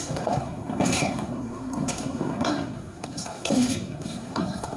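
A steel spoon stirring a thin ragi flour batter in a stainless steel bowl, mixing it smooth without lumps. It scrapes and clinks against the bowl's sides at irregular moments, about once a second, and the bowl rings faintly after some of the strikes.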